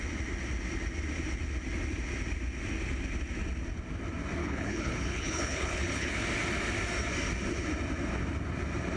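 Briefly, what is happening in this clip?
Helicopter in flight, its engine and rotor running steadily and slowly growing louder.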